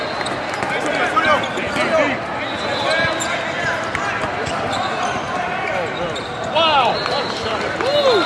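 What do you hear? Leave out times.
Basketball game in play: sneakers squeaking on a hardwood court and a ball bouncing, over background voices of spectators in a large hall.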